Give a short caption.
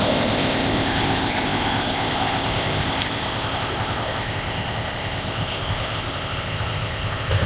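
Diesel semi tractor hauling a loaded lowboy trailer driving slowly past close by.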